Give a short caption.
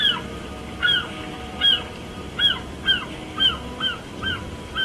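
An animal calling over and over: short, high calls, each arching and dipping in pitch.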